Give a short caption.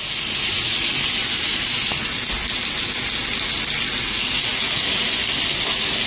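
Bone-in beef steak frying in hot oil in a pan.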